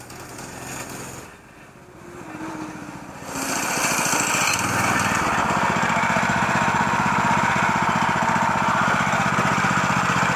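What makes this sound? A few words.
minibike engine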